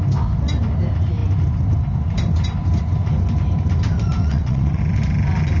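Tram running along its rails, heard from the cab: a steady low rumble of wheels and running gear, with a faint steady hum and a few light clicks.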